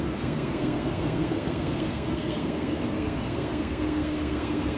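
Mumbai suburban EMU local train running along the line, heard from inside the coach: a steady, dense rumble of wheels on rail. About three and a half seconds in, a low steady hum joins it.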